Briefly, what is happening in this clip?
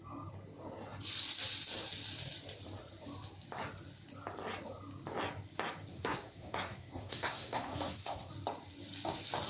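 Chopped onions sizzling in hot oil in a wok.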